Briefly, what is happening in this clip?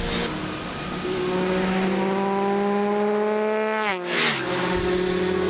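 Sport motorcycle engines accelerating hard past, the note climbing again and again with a quick drop in pitch at each gear change, repeated several times as the bikes pass.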